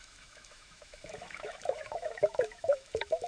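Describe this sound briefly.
Muffled underwater water sound heard through a diver's camera housing, as a free diver grabs a nurse shark on the bottom.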